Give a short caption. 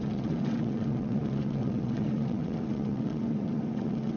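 Steady hum of a car heard from inside the cabin while driving on a snowy road.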